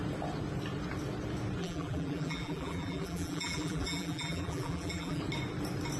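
Yellow Labrador eating from a ceramic food bowl: scattered light clinks and taps against the bowl, the sharpest about three and a half seconds in, over a steady low hum.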